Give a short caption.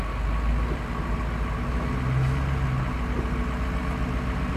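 Ford F-250 pickup's engine running steadily under load while the truck works through deep mud.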